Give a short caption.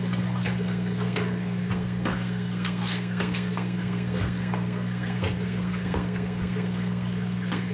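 Plastic lid clips of a Fluval FX4 canister filter being worked open by hand: about ten scattered sharp clicks and snaps.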